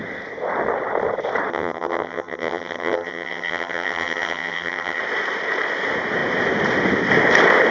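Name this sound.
sea waves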